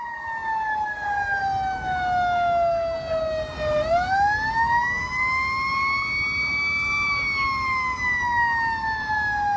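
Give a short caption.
Fire engine siren wailing in long glides, falling slowly from high to low and winding back up several times.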